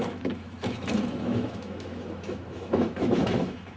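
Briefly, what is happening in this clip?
Footsteps and knocks on a wooden deck in uneven clusters, over a steady low hum.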